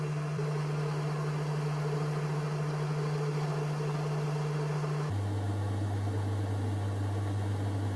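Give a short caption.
Boxford lathe running while turning a metal bar with a carbide insert tool: a steady motor-and-gear hum under an even mechanical noise.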